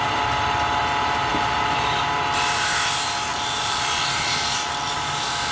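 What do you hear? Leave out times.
Belt-driven sanding disc running with a steady machine hum while wooden panel edges are pressed against it and smoothed.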